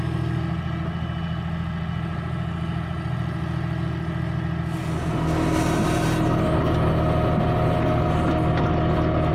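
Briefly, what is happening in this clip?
Diesel tractor engine running steadily under load as it drives a tractor-mounted Bull V2 backhoe digging earth, with a steady high tone over the engine note.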